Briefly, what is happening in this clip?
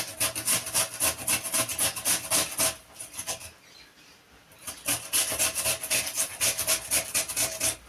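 Raw potato being rubbed back and forth on a handheld grater.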